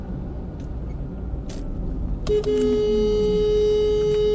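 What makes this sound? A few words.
car horn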